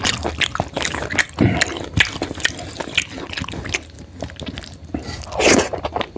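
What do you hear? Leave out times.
Close-miked eating: a person chewing mouthfuls of rice and egg curry eaten by hand, with many short, irregular mouth clicks.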